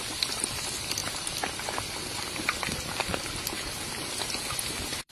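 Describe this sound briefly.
Breaded chicken legs deep-frying in a wok of hot oil: a steady, dense sizzle full of fine crackles and bubbling.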